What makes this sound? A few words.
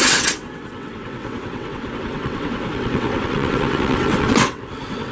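welder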